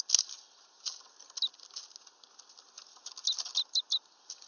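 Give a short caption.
Small birds, tits among them, pecking and clinging at a mesh peanut feeder: many irregular sharp taps and scratches, with scattered brief high, thin chirps.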